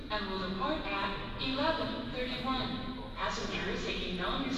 THSR Yunlin Station, Taiwan - Station Message Broadcast
Station Message Broadcast, In the station hall